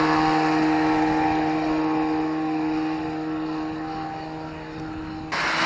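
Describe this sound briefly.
1956 Johnson 15 two-stroke outboard running at speed on a small boat, a steady drone that grows louder as the boat comes nearer.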